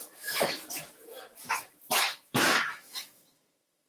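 A dog barking faintly: a handful of short barks, the last one, near the end, the loudest.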